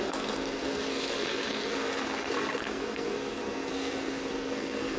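Urine being poured into a clear cup of baking soda for about three seconds, then the mixture fizzing and foaming as it reacts, like a freshly opened soda. A steady low hum runs underneath.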